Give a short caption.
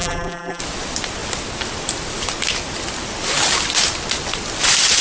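Scattered small clicks and rustles of gear being handled at a tree.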